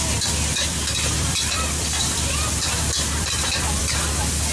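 A metal spatula scraping and clanging against a wok as fried rice is tossed and sizzles, with strokes about two or three times a second over a steady low hum.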